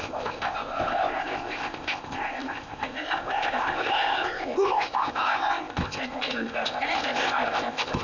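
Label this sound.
crowd voices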